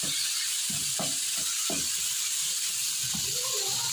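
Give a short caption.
Minced meat and chopped onion sizzling steadily in a non-stick frying pan.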